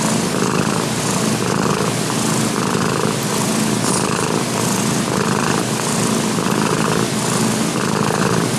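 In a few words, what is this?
cat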